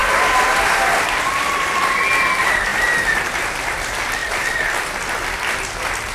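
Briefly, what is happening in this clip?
Live concert audience applauding.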